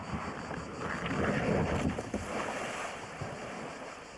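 Kayak sliding down a rock slab and splashing into a river pool: a rush of hull-on-rock and water noise swells about a second in and dies away a couple of seconds later.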